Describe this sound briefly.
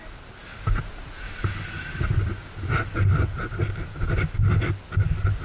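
Handling noise on a body-worn camera: irregular low thumps, knocks and rustling as the wearer moves.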